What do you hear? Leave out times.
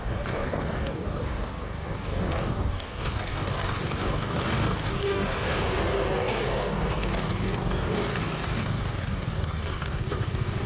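Motorcycle running while being ridden, with wind and road noise on the action-camera microphone.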